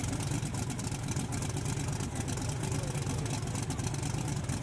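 Fox-body Ford Mustang drag car's engine idling, a steady, rapid pulsing idle with no revving.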